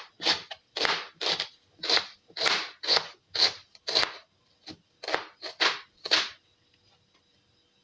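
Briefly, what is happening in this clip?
Kitchen knife slicing through an onion on a plastic cutting board.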